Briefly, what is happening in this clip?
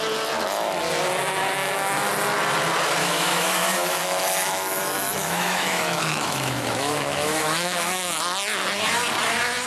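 Several rallycross race cars running hard on a dirt track. Their overlapping engine notes rise and fall again and again as the cars accelerate and lift off through the corners.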